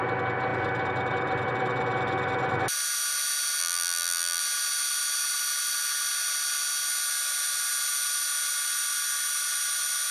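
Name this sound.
lathe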